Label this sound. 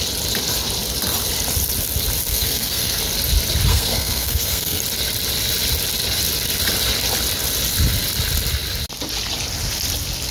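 frying food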